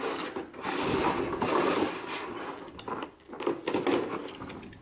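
A large, stiff clear plastic blister pack being handled and worked along its edge with a cutting tool: a scraping, crinkling plastic noise, then a few sharp clicks past the middle.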